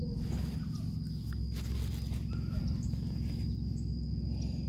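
Steady low background hum with a thin, steady high-pitched whine over it, and a few soft rustles of clothing being handled.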